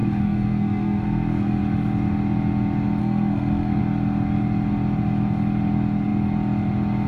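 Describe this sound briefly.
Steady cabin drone inside a Boeing 777-200 climbing after takeoff: engine hum with a strong low steady tone under a rushing airflow noise, unchanging throughout.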